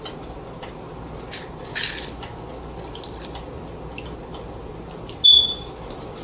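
Lemon halves squeezed by hand over a pot of sauce, with faint drips and squishing as the juice runs into it. About three-quarters of the way through, one short, sharp, high-pitched chirp is the loudest sound.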